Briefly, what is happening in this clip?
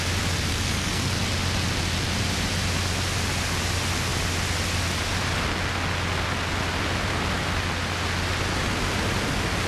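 Robinson R22 helicopter in cruise flight, heard from the open side of the cockpit: a steady, loud rush of wind over the microphone with a constant low drone from the piston engine and rotors underneath.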